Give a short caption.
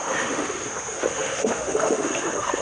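A steady, high-pitched trill of night insects runs throughout, over soft rustling and scattered small clicks, with a few brief low murmurs of men's voices.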